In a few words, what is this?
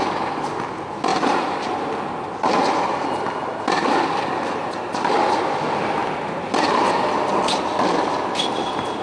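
tennis racket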